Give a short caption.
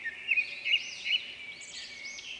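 Red-whiskered bulbul singing.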